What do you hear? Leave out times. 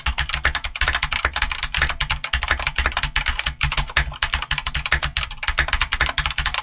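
Risophy PC395 full-size mechanical keyboard with linear Outemu Red switches and OEM-profile ABS keycaps, typed on quickly and continuously.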